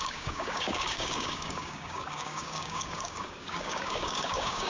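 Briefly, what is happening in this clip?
Shallow river water lapping and trickling over a pebbly edge.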